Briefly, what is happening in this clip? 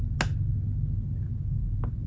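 Gift packaging handled by hand: scattered soft paper rustles and a few light clicks as a folded instruction sheet is handled.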